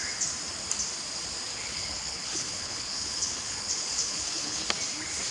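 Steady high-pitched insect chorus with faint irregular ticks in it, and one sharp click about four and a half seconds in.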